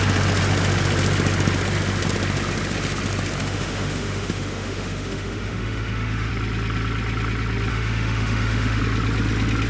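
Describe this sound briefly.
Massey Ferguson 3085 tractor's diesel engine running steadily while it pulls a SIP Spider rotary tedder through cut grass.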